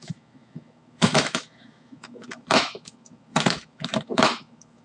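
About five sharp clicks and knocks, a second or so apart, from the latch clips of a makeup train case being snapped open and shut.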